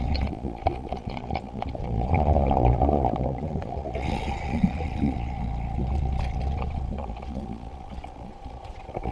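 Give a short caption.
Underwater scuba diver's breathing heard through the camera housing.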